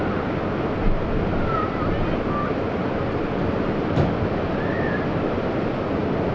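Steady wind noise buffeting the microphone, with faint distant voices calling now and then and two short sharp knocks, the second near the end.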